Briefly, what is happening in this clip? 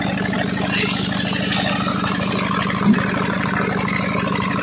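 Stationary tubewell engine running steadily, driving the water pump by belt.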